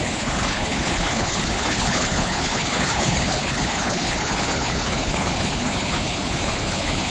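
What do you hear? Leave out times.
Whitewater rapids of the Kaveri River rushing steadily over rocks, a loud continuous roar of water.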